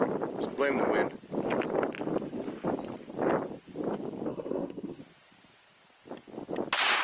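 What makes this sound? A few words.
revolver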